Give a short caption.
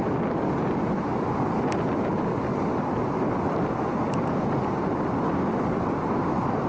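Steady, even drone of a large car ferry's machinery, the Shin Nihonkai Ferry Azalea, as it manoeuvres out of its berth.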